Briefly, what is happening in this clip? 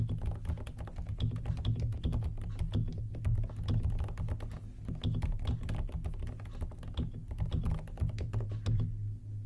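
Continuous fast typing on a Keydous NJ98 hot-swap mechanical keyboard fitted with light, rubber-dampened Kailh BOX Deep Sea Islet switches: a dense run of keystroke clicks.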